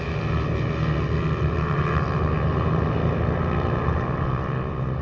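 Several 140-class racing minibikes with their engines running hard, passing as a pack with an overlapping buzz. The sound grows a little louder towards the middle and eases again near the end.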